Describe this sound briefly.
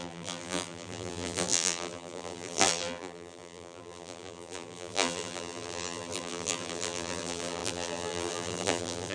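Factory machinery running steadily, broken by loud, irregular knocks and clanks from parts being handled or struck, about seven in all.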